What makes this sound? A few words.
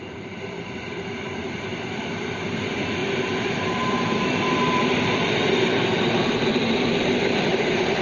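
train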